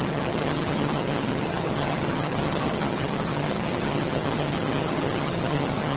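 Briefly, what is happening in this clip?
Whitewater rapids rushing over and around boulders: a steady, unbroken roar of white water.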